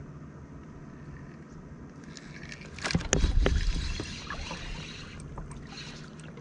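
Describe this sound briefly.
A hooked black bass thrashing and splashing at the water's surface beside a small pontoon boat while it is being fought.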